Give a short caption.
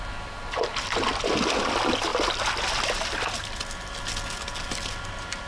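A pike strikes a wobbler in shallow water.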